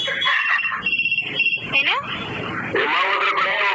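A person's voice talking on a phone call.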